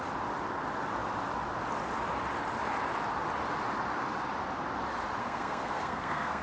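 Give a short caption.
City street ambience: a steady wash of road traffic noise, with no single event standing out.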